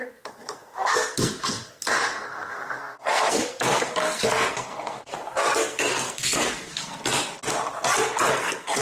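Fingerboard on a tabletop: many sharp clacks and taps as the little board is popped and landed, with short stretches of its wheels rolling between them.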